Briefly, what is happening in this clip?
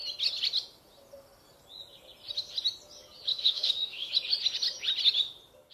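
Birds chirping and singing in quick, dense phrases.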